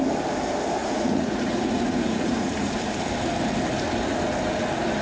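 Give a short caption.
A film soundtrack's rushing-water effect for torrential rain and flooding waterfalls, played through theater speakers.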